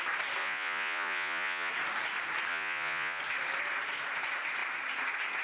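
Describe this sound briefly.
A room full of students clapping their hands in steady, dense applause.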